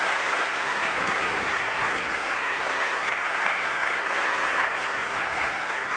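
A church congregation applauding steadily to welcome a newly baptized baby, the clapping beginning to die away at the very end.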